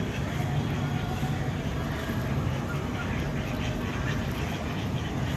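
Steady outdoor city ambience: a low rumble of distant traffic with faint, scattered bird calls.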